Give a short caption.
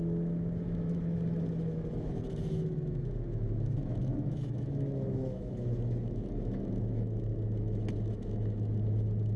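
Track car's engine heard from inside the stripped cabin while it is driven hard, its pitch climbing under acceleration and dropping sharply at gear changes.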